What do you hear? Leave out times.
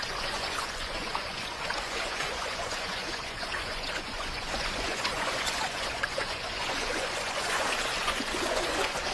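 Steady rushing of floodwater, an even wash of noise without breaks.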